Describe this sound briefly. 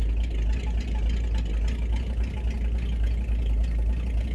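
Engine of a 1979 Ford pickup truck running, rising and falling in level, as the truck is driven off and parked.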